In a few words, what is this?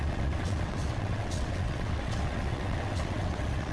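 diesel locomotive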